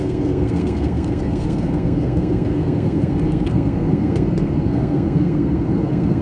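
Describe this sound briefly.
Airliner cabin noise while taxiing: a steady low engine drone heard from inside the cabin.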